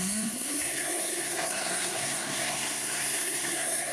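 A 72-volt, 3000-watt Kunray brushless motor on an electric go-kart, its whine rising in pitch over the first second and then holding steady while the kart spins donuts. Under it is a steady high hiss from the rear tyres sliding and scrubbing on concrete.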